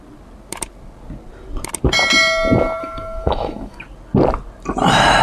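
A glass jar clinks once, about two seconds in, and rings on for about a second and a half. Short knocks and drinking sounds follow, with a brief noisy gulp or breath near the end.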